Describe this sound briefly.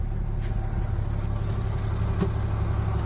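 International 1056XL tractor's turbocharged six-cylinder diesel idling steadily.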